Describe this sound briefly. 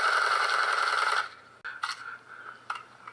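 Dry leaf litter crunching and rustling under a person crawling on their belly.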